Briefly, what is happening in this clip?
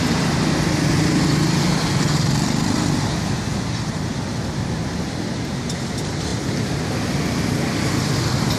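Street traffic, mostly motorbikes and scooters riding past, their engines swelling and fading in a steady urban hum.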